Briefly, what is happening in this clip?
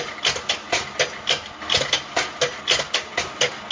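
Rapid, steady knocking.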